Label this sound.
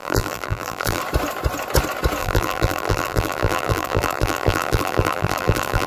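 stationary engine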